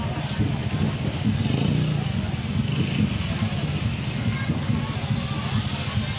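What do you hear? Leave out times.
Small motorcycles passing close one after another, their engines running with a steady low rumble, amid people's voices.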